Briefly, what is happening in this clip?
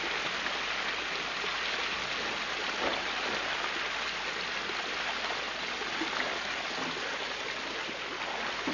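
A dense mass of hybrid magur catfish splashing and churning in shallow hatchery-tank water as feed is scattered over them: a steady, even splashing with a few small sharper splashes or knocks now and then.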